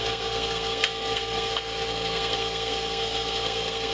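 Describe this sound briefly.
Steady hum of running shop machinery, holding several fixed tones with a hiss above them.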